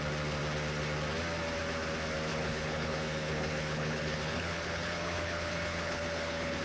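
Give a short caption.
Vintage snowmobile's two-stroke engine with triple carburetors, hood off, idling loudly just after starting. Its speed shifts slightly a few times as the throttle is touched.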